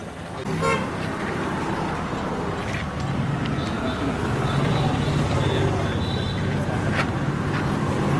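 Street traffic: a vehicle engine running steadily, with a horn tooting, under people talking in a crowd.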